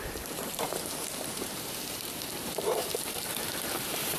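Food frying in hot oil in a pan: a steady sizzle with faint scattered crackles.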